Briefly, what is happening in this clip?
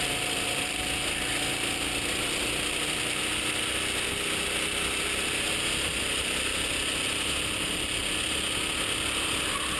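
A racing kart's small engine heard onboard, running hard, its pitch climbing on the straights and dropping off into the corners several times. A steady rush of wind and road noise runs under it.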